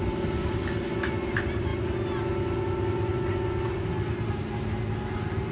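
River car ferry's engine running steadily as the ferry pulls away from the landing, a constant hum over a rapid low pulse.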